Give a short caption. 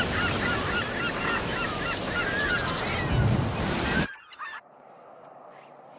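A flock of geese honking, many short calls overlapping, over wind buffeting the microphone.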